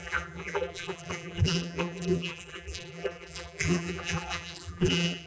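Close-up eating sounds: spaghetti in tomato sauce being slurped and chewed, with a fork and spoon clinking against the bowl. These come as irregular wet smacks and clicks, the loudest just after five seconds in.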